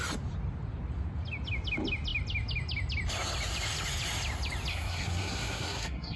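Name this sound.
aerosol spray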